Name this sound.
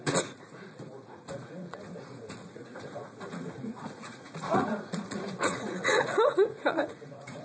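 dog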